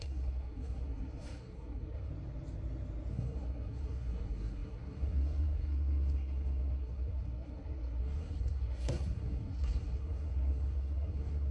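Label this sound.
rumble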